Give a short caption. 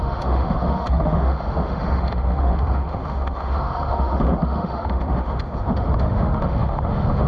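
A downhill mountain bike ridden down a dry dirt and leaf-covered trail, heard from a camera on the rider: a steady rumble of tyres rolling over dirt and wind on the microphone, with scattered sharp clacks and rattles from the bike over bumps.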